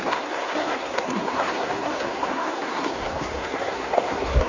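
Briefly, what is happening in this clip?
Shallow stream flowing steadily over stones, with irregular splashing and sloshing as a person wades through the water and reaches into it with their hands.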